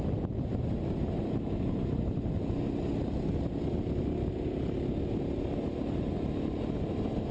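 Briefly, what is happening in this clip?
Suzuki DR-Z400SM's single-cylinder four-stroke engine running at a steady cruise, heard under loud wind rush on the helmet-mounted camera.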